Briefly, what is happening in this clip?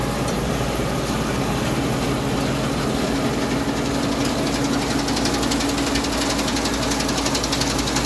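John Deere combine harvester running steadily while it picks up windrowed seed grass with a belt pickup header: a constant engine note with machinery noise over it, unchanging throughout.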